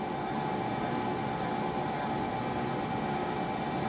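Vertical milling machine's spindle running steadily in low gear, turning a reamer that is fed down through a sprocket's centre hole to finish it to 12 mm. A constant mid-pitched machine hum.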